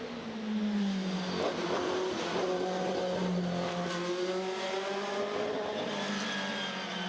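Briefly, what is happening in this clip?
Racing cars' engines revving hard, the pitch climbing and dropping again and again through gear changes and braking as each car passes through the bends.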